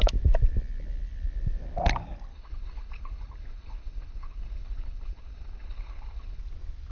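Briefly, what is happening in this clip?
Scuba diver breathing underwater.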